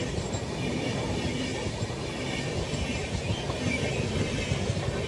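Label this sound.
train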